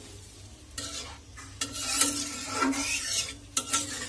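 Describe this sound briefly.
A spatula stirring and scraping papaya frying in a karahi, with sharp clicks against the pan over the sizzle.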